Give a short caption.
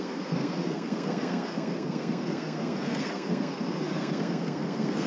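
Fast mountain-river water rushing loudly, close to the microphone, with irregular sharper splashes.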